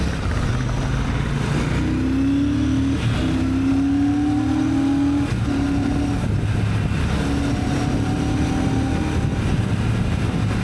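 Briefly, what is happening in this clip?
Royal Enfield Shotgun 650's parallel-twin engine running while the bike is ridden, mixed with steady wind and road noise. The loud engine note holds fairly steady, rising and falling a little in pitch.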